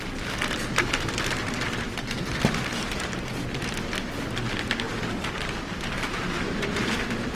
Kunsthistorisches Museum, Wien - parket, first floor, left wing